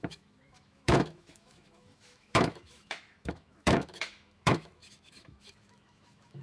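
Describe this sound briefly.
Meat cleaver chopping raw chicken pieces on a thick round wooden chopping block.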